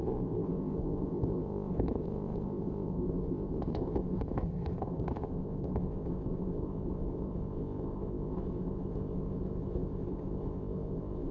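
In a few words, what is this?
wind noise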